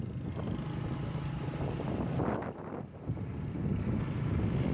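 A vehicle's engine running steadily on the move, with wind rushing over the microphone and a stronger gust about two and a half seconds in.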